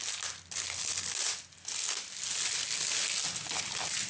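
Packaging crinkling and rustling as it is handled and put aside, in uneven bursts with a sharp crackle about one and a half seconds in.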